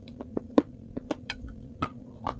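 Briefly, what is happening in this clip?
Close-miked biting and chewing of a hard chunk of eating clay spread with chocolate paste.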